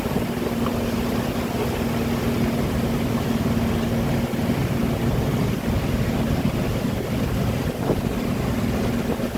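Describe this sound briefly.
Boat engines running with a steady hum over a low rumble, with water wash and some wind noise.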